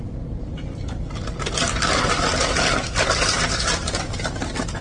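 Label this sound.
plastic bag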